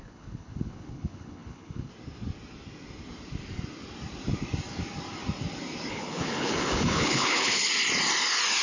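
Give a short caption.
Kingcat radio-controlled model jet taking off and passing.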